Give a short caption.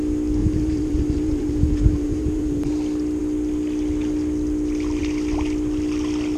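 Steady low hum from the fishing boat's motor.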